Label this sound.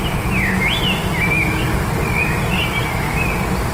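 songbird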